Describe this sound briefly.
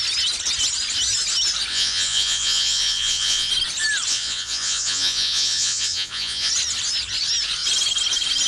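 Bird-lure call recording: a dense, noisy chorus of many small birds chirping and twittering at once.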